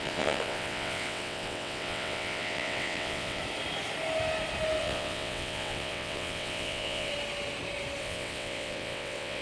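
Onboard running sound of a Meitetsu 5000 series electric train, whose running gear is reused from the 1000 series: a steady rumble of wheels on rail under a motor whine that falls slightly in pitch as the train slows. A single sharp knock comes about half a second in.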